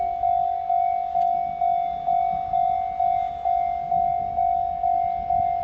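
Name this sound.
crossing bell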